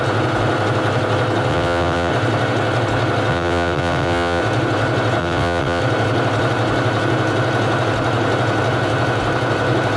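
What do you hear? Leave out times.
Singer Fashion Mate 3333 sewing machine running at an even speed while sewing a feather stitch, with a steady motor hum and a high whine.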